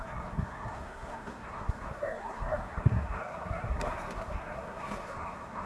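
A pack of hounds baying on a chase, many voices overlapping without a break, as they run a coyote. A few low thumps come near the start and about two and a half seconds in.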